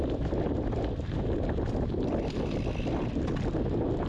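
Wind rushing over an action camera's microphone on a moving mountain bike, with the tyres rumbling over dirt singletrack and small clicks and rattles from the bike.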